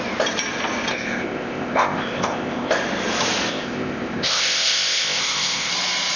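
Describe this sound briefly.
Galdabini PAS 50 automatic straightening press working on a truck axle shaft: scattered sharp metallic clicks and knocks.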